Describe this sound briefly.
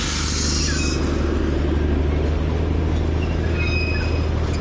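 Riding a scooter slowly alongside the Darjeeling Himalayan Railway toy train.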